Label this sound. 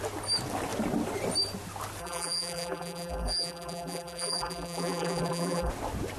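otter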